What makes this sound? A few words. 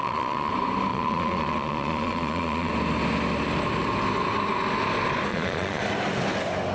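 fire engine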